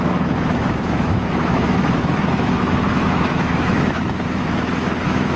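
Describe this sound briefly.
A miniature-railway diesel locomotive hauls the passenger train at a steady pace, with an even engine drone and the running noise of the train. Wind buffets the microphone on the moving carriage.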